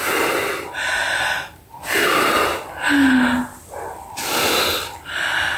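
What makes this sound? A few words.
breathing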